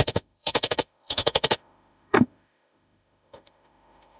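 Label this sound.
clicking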